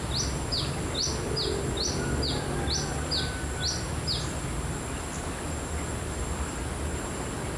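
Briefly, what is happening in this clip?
Brown-throated sunbird (kolibri kelapa) singing.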